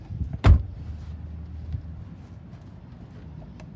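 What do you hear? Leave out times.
Motorhome basement compartment door being unlatched and opened.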